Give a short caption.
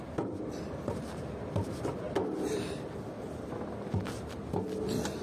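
Sharp metallic clinks and knocks from a wrench working on the steel hydraulic fittings and filter housing of a concrete pump. There are about eight irregular strikes, spread unevenly.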